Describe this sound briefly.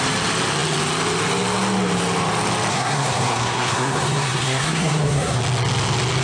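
Several full-size demolition derby cars' engines revving up and down together as the cars push and ram, with occasional crashes of metal on metal.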